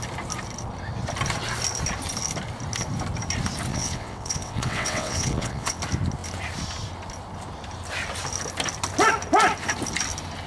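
Dog on a tie-out chain gripping and tugging a bite sleeve: the chain jangles and rattles and there is continuous scuffling on the wooden table. Two short pitched calls come about nine seconds in.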